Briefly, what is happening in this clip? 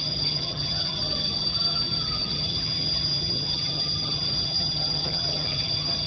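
Steady outdoor ambience by the stream: several held high-pitched tones whine together over a low rumble, with no clear single event.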